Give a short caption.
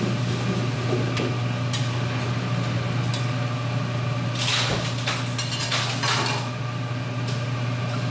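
Cooking utensils clattering, knocking and scraping against metal pots and a wok while noodles are cooked, scattered over a steady low hum.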